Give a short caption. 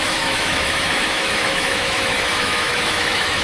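Band sawmill's blade cutting lengthwise through a large block of hard, dry wood, with the saw's motor running under it: a steady, even high hiss from the blade in the cut.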